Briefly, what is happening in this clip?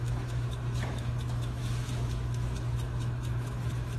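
Steady, rapid ticking over a constant low hum, with a few faint scattered taps.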